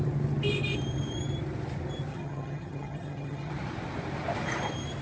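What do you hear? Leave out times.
Street traffic noise.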